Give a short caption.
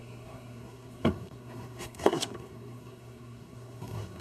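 Kitchen knife cutting a zucchini on a plastic cutting board: about ten separate knocks of the blade hitting the board, spaced unevenly, over a steady low hum.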